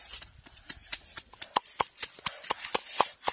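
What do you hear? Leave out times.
Wooden pestle pounding red chilies in a wooden mortar.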